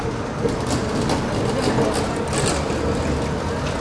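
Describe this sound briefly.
Articulated city tram passing close by: a steady rumble of wheels on the rails.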